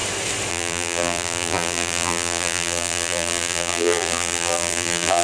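Chopped onion, beans, cabbage and carrot sizzling in hot oil in a non-stick kadai while a spatula stirs them, scraping and tapping against the pan. A louder scrape comes about five seconds in.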